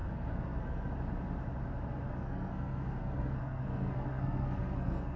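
Steady engine drone and road noise inside a commercial truck's cab while driving downhill, with a low steady hum under it.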